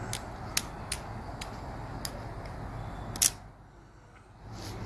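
Metal-handled balisong (butterfly knife) being flipped through a repeating loop trick: sharp metallic clicks at irregular intervals as the swinging handles strike the blade's tang pins and each other. The loudest click comes about three seconds in, followed by a brief hush and one more click near the end.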